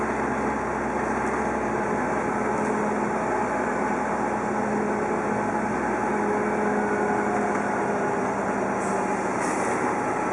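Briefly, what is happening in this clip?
Interior of an Orion VII hybrid-electric city bus under way: the diesel-electric drive runs steadily with road noise, and a steady whine sits over it.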